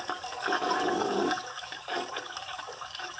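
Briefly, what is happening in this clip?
1965 American Standard Cadet toilet flushing strongly, with water swirling down the bowl. A short click starts it.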